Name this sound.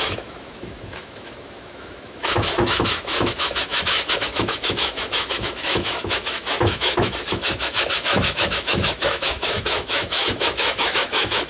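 paintbrush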